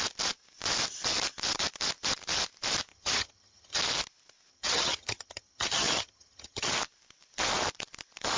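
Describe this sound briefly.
Hand hacksaw cutting a 30 mm square steel bar.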